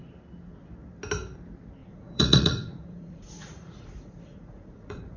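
Metal teaspoons clinking against a glass mixing bowl as cornflour is tipped and tapped off into it: a light clink about a second in, a louder run of several ringing clinks about two and a half seconds in, and a light clink near the end.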